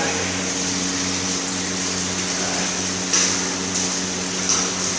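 Steady low machine hum at a constant pitch over a faint hiss, with two short noises in the second half.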